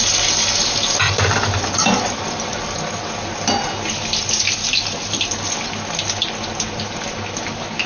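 Pieces of coriander vadi deep-frying in hot oil in a metal kadhai: a steady hissing sizzle that swells just after the start as a fresh piece goes in. A few sharp clicks stand out in the first half.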